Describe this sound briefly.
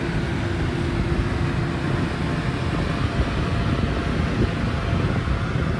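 Outdoor city ambience at night.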